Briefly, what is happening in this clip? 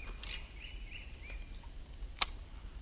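Steady high-pitched drone of insects.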